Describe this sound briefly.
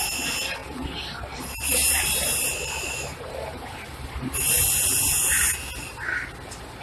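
A person breathing close to the microphone.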